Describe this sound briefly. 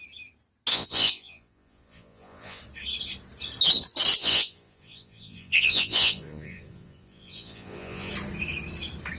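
Black lory calling.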